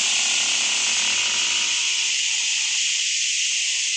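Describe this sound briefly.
Steady, high-pitched chorus of insects throughout.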